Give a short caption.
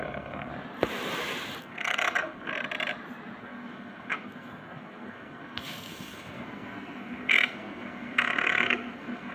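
Felt-tip permanent marker rubbing across a glossy ceramic tile as Arabic letters are drawn.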